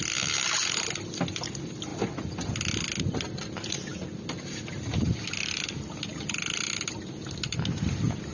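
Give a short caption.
Fishing reel worked in short bursts while fighting a hooked fish on a bent rod, with scattered knocks and handling thumps against the wooden boat.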